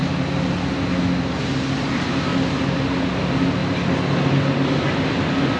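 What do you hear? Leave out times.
A steady mechanical hum from running machinery, holding constant low tones over a broad noisy bed.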